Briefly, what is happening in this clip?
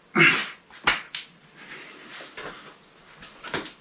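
Rock climber's short, forceful breaths and exhales while pulling through moves on an overhanging boulder, with a few sharp scuffs or slaps of hands and shoes on rock.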